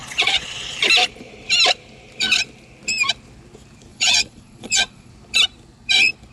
Sound effects > Other mechanisms, engines, machines
METLFric-Samsung Galaxy Smartphone, CU Valve Squeaks Nicholas Judy TDC
A valve squeaking.